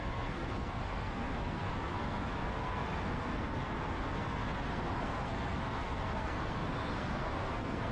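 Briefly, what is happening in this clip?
A car driving along at a steady speed: even tyre and wind noise.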